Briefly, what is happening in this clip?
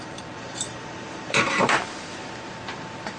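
Wire strippers working the bare-wire spark gap on an ignitor circuit board, making a string of sharp metallic clicks and snips.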